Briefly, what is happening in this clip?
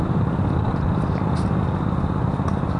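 Strong wind buffeting the camera microphone, a steady low rumble.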